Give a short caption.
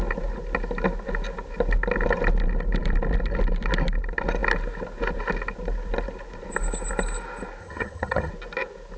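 Off-road motorcycle engine running at low, steady revs while riding slowly over a rough rocky trail, with frequent knocks and clatter from stones and the suspension.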